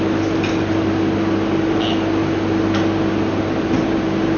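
Steady background hum with a low constant tone, over which come a few faint, short clicks and taps from a handheld lime squeezer being worked over a jigger and set down on a cutting board.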